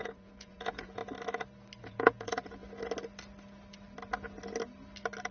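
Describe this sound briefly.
Screwdriver turning small screws out of a machined aluminium camera housing: a scattered run of faint metal clicks and scrapes.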